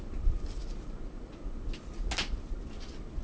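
Gloved hands handling trading cards on a tabletop: a few light clicks and taps, the sharpest about two seconds in, over a low rumble of handling.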